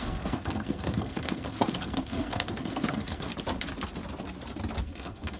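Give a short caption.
A flock of young racing pigeons pecking at feed on a loft floor: a rapid, irregular patter of beak taps, with some cooing.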